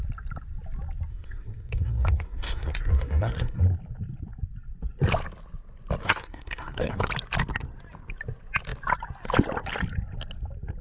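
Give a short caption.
Water sloshing and bubbling against a diver's action camera as it moves at and just below the sea surface. A steady low rumble of moving water runs under repeated short spells of splashing.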